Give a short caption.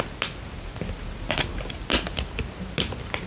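Pill-blister pop-it fidget toy pressed with the fingers: its plastic bubbles pop as sharp single clicks at irregular moments.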